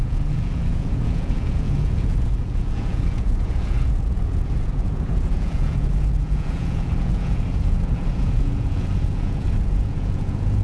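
Car engine and road noise from inside the cabin while driving. There is a steady low engine hum whose note drifts up and down a little, with a drop in pitch near the end.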